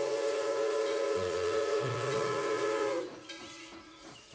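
Steam locomotive whistle (Tweetsie Railroad No. 12) sounding one long, loud chord of several tones. It sags in pitch and dies away about three seconds in, leaving escaping steam hissing.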